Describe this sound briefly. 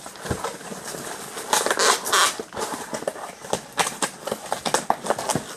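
Cardboard box being opened by hand: irregular rustling and scraping of the cardboard flaps and packing inside, with a few louder tearing bursts.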